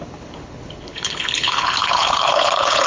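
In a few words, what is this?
pouring liquid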